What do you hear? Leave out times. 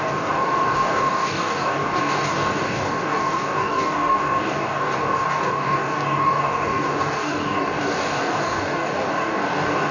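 Cabin noise inside a Chennai Metro train: rail and running rumble under a steady whine from the train's drive.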